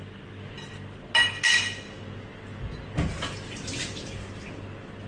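Two short ringing metallic clinks about one and a half seconds in as a handheld metal grater is set down on a plate, then a kitchen tap runs briefly into a steel sink.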